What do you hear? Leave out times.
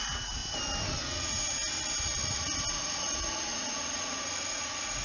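Cordless drill held in a magnetic drill base, running steadily as its bit bores into the steel wall of a gun safe.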